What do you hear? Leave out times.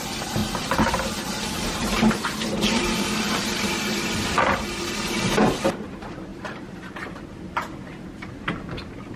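Kitchen tap water running into a stainless steel sink as a plastic oven water tank is rinsed under it, with a few sharp knocks of the plastic against the sink.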